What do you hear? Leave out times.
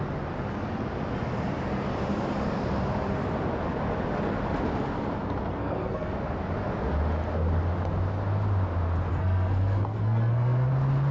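Steady road-traffic noise, cars and trucks driving over a railroad grade crossing beneath an interstate freeway.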